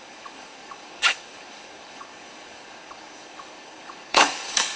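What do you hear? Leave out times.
A bow shot at a deer.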